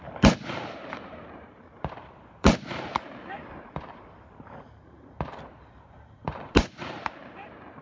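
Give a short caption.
Rifle shots fired from a barricade.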